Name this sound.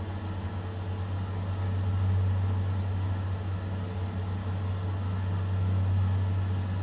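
hydraulic elevator pump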